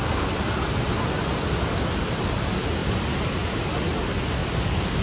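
Loud, steady rush of Dhuandhar Falls on the Narmada River: white water pouring over the rocks and churning in the gorge below.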